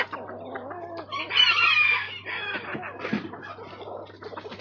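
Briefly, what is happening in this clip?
Several roosters crowing again and again.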